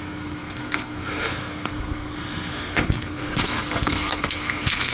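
Cat pawing and clawing at a toy on carpet close to the microphone: quiet, scattered soft scratches and clicks that come thicker in the second half, over a faint steady hum.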